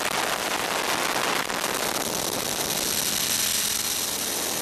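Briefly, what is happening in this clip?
A radio-controlled model aircraft in flight, heard through its onboard camera: a steady motor and rotor roar mixed with wind rush and a faint high whine.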